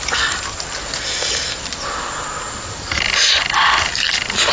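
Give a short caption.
A knife cutting and scraping through grilled pork ribs, with sharp clicks and knocks, along with biting and chewing on the meat.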